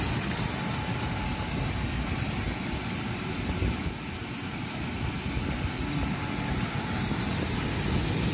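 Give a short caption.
Air bubble vegetable washing machine running: the water in its tank is churning and bubbling under the blower's air, a steady rushing noise.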